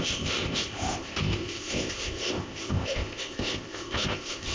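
A small hand hacksaw scraping through the thick rind and flesh of a large, partly frozen pumpkin in faint, irregular strokes. There is a sharper knock about one and a half seconds in and another about four seconds in.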